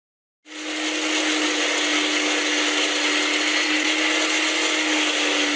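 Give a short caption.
Disc sander spinning, with a twist drill bit held against its sanding disc in a wooden jig to grind a four-facet point.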